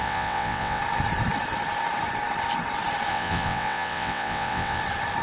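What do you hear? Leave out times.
Wood lathe running with a steady motor whine while sandpaper hisses against the spinning wood.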